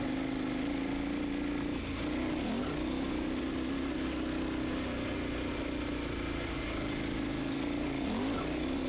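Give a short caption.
Four-wheel-drive vehicle's engine running steadily while driving, its pitch wavering slightly with the revs.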